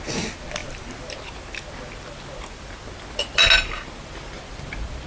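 Close-up chewing of food with small wet mouth clicks, and a short, sharp, loud clatter about three and a half seconds in.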